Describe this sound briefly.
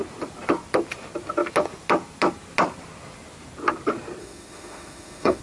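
A small hammer knocking a sap tap into a maple trunk.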